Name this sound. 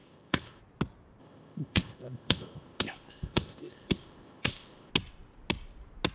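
axe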